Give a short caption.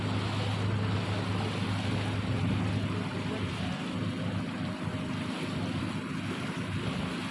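Passenger motor boat's engine running at a steady low drone, mixed with the rush of churning water in its wake and wind.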